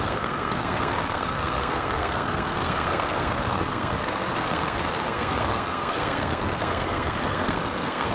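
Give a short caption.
Two small electric motors on a model Twin Otter airplane give a steady high whine under loud rushing air in flight.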